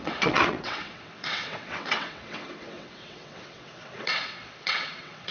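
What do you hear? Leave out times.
Ribbed metal siding panel clattering and flexing as it is pushed against the wall framing and tucked into Z trim at the bottom, in a series of irregular knocks.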